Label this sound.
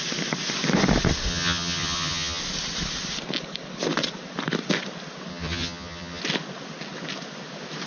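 backpack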